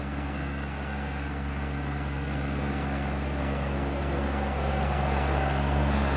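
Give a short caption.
Compact tractor engine running steadily as the tractor drives through the undergrowth clearing a path through tall grass.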